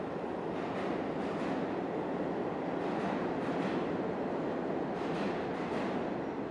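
Subway train running through the tunnel, a steady loud noise with irregular clacks of its wheels over the rail joints.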